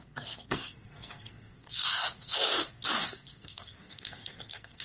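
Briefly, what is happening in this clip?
Masking tape being pulled off its roll in a series of short, uneven rips and torn into strips.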